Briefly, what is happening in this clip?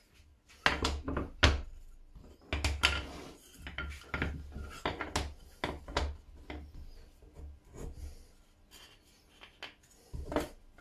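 Small plywood pieces handled on a wooden worktop: a run of light wooden knocks and rubbing as they are set down, slid and picked up.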